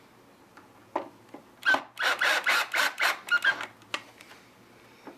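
Small parts being handled inside a turntable: a single click about a second in, then a run of sharp, irregular clicks and rattles for about two seconds.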